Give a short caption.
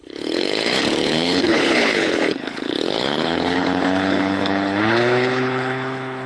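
RC warbird model's engine starting up loud.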